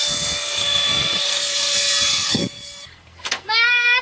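Electric ducted-fan RC F/A-18 jet running: a steady high whine over rushing air for about three seconds, then it cuts off suddenly. A child's voice follows near the end.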